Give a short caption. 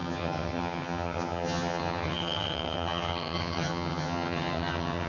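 Light volleyball rally in a sports hall: hands striking the soft plastic ball.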